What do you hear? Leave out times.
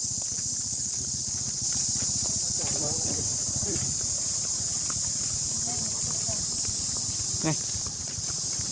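Loud, steady high-pitched insect chorus drowning the scene, with a few short rising-and-falling calls and indistinct voices underneath.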